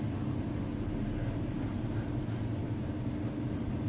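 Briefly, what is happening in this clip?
Pet grooming dryer blowing hot air, its motor running steadily with a constant low hum.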